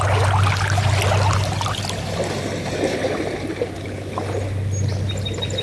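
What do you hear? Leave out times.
Small lake waves lapping and splashing against a rocky shore in irregular washes.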